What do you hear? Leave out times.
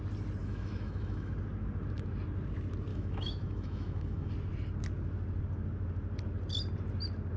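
Steady low rumble and hum, like a motor running nearby.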